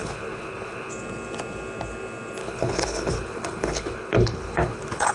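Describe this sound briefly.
Leatherworking tools and materials handled on a workbench: scattered knocks and taps.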